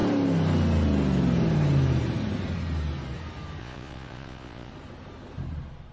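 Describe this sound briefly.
A car engine revs up briefly.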